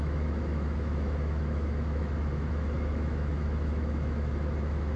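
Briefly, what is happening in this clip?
Airbus A319 in flight, heard from inside the cabin: the steady, deep drone of its jet engines and the airflow, with a few faint steady hums above it.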